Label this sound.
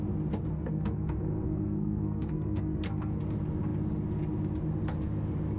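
boat engine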